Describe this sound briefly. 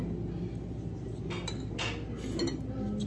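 Metal spoon and fork clinking against ceramic plates and bowls during a meal: scattered sharp clinks.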